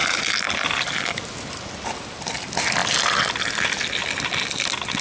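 Water poured from a metal pot into an enamel mug over a tea bag and citrus slices. The pour comes in two spells, the first at the start and the second from about two and a half to four and a half seconds in.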